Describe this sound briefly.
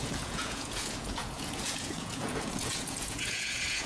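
A crowd of golden and kinkuma hamsters moving about on newspaper while they feed: scattered light ticks and scratches of claws on paper.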